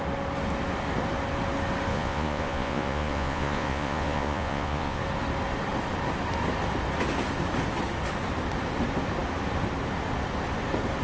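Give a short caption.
Running noise inside a JR East E231-series suburban train car refitted with Hitachi IGBT-VVVF traction equipment, travelling steadily between stations: a continuous rumble of wheels on rail with a steady hum that fades in and out.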